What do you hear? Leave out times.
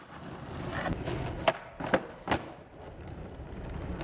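Skateboard rolling over paved plaza tiles with a steady wheel noise.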